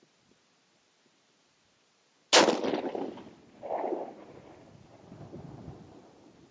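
A single shot from a 6.5 Creedmoor Ruger Precision Rifle about two and a half seconds in, its report ringing on and fading over the following seconds, with a second, duller swell about a second after the shot.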